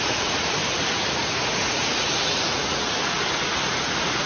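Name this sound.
waterfall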